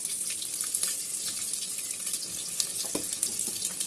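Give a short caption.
Bay leaves frying in hot oil.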